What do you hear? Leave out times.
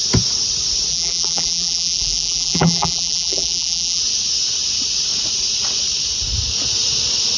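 Steady high-pitched drone of insects throughout.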